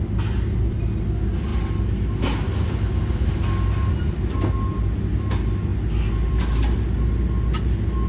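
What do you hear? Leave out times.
Kobelco hydraulic excavator with a scrap shear running steadily while its jaws crunch and tear a truck's metal, with repeated sharp snaps and clanks.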